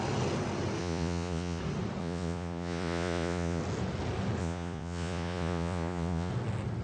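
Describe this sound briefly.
Several demolition derby car engines revving up and down together, with a few knocks of impact in between.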